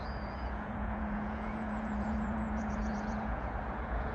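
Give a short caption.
Steady outdoor rumble with a faint steady hum, growing slightly louder, and small birds chirping and trilling a few times over it.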